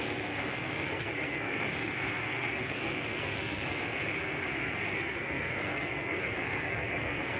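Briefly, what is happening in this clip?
Freight train of covered goods wagons rolling across a steel truss bridge: a steady, unbroken noise of wheels and wagons passing on the rails, with no let-up.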